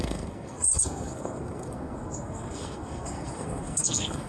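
Black-capped chickadees calling close by: a loud burst of high chirps about half a second in, soft high peeps after it, and another chirp burst near the end.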